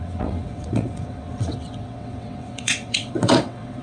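Hands handling a wire stem wrapped in green yarn, with soft rustling and a few faint ticks, then three sharp clicks near the end, the last the loudest.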